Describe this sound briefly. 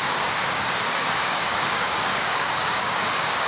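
Heavy rain falling steadily on trees and foliage, an even unbroken hiss.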